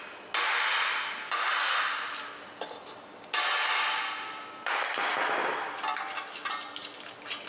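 Four hammer blows on a wooden block held against the camshaft sprocket of a Ford 1.8 TDCi diesel engine, knocking the sprocket loose from its taper; each blow rings out for a second or so. Near the end come light metallic clicks as the loosened sprocket is worked off by hand.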